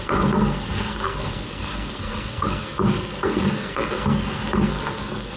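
Wooden spatula stirring and scraping dry-cooked black chickpeas around a nonstick kadhai, mixing in garam masala: short, irregular scrapes and taps about every half second. Under them, a faint steady sizzle from the pan on the heat, its water cooked off.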